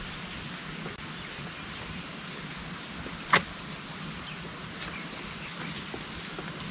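Steady light rain falling, with scattered drops ticking and one sharp, loud drip about three and a half seconds in. The sound cuts out briefly near the end.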